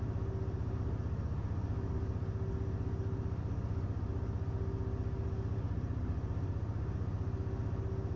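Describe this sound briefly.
Cab noise of a V/Line A class diesel-electric locomotive under way: the diesel engine runs with a steady, deep drone.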